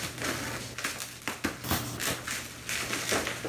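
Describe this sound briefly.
Black bubble-wrap and plastic packaging being cut and pulled off a long parcel: a continuous run of crinkling, rustling and crackling plastic.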